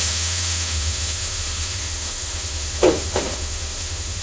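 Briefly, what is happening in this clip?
Onions and curry leaves frying in hot oil in an aluminium kadai, sizzling as a ground masala paste is poured in and stirred with a wooden spatula.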